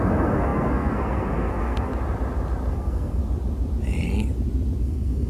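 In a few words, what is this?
rumble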